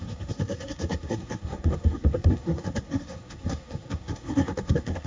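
Fine-tip pen scratching on paper in many quick, short, irregular strokes, laying down small feather marks. The sound is faint.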